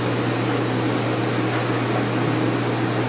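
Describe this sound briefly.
Steady low hum over an even hiss: room tone with no voices.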